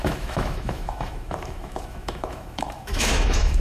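Footsteps on a hard floor, a run of short sharp steps about three a second, then a louder rush of noise with a low rumble for most of the last second.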